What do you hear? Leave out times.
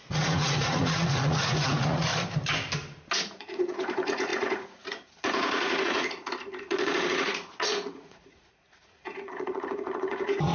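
Quick hammer blows on a steel axe head while it is hafted onto a plywood handle, coming in several short bursts, the head ringing with some of the strikes.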